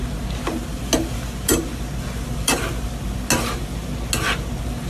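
Metal ladle knocking and scraping against a frying pan while stir-frying clams and vegetables: about half a dozen sharp clacks at uneven intervals, over a faint frying sizzle.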